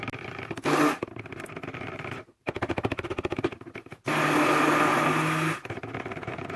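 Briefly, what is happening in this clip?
Electric stick blender whirring in cold process soap batter in a plastic pitcher, blending the oils and lye solution.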